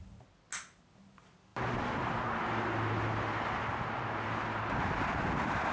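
A single sharp click over quiet room tone, then, about two seconds in, road traffic cuts in abruptly: a steady rush of passing vehicles with a low hum, growing louder about five seconds in.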